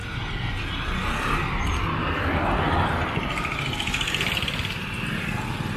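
Street traffic: a vehicle passes close by, its noise swelling to a peak midway and fading again over a few seconds, over a steady low rumble of traffic.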